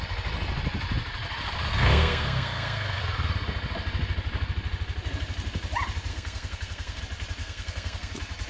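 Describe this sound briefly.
Honda Dominator's single-cylinder motorcycle engine running.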